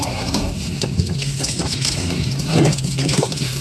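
Light handling noise, small irregular clicks and pattering, as a crappie is held over the side of a boat, then a splash near the end as it is dropped back into the water.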